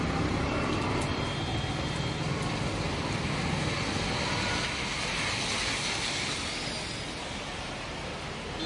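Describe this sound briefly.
Heavy rain falling on a city street, a dense steady hiss, mixed with traffic on the wet road.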